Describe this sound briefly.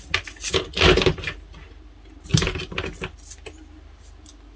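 Handling noise: rustling and scraping as a coiled rubber power cable and a piece of clear plastic are moved about on a workbench, in several short separate bursts with a few sharp clicks and knocks.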